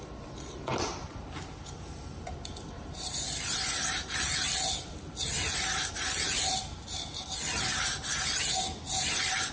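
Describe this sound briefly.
Steel knife blade, held in a guided sharpener's clamp, stroked back and forth across a whetstone.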